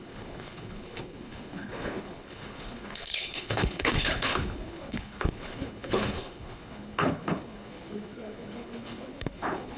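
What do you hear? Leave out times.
Bicycle cable housing being handled and cut with cable cutters: a scattered series of sharp clicks and snaps.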